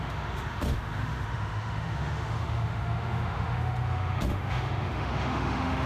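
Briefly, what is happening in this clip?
Steady low vehicle hum with road traffic passing.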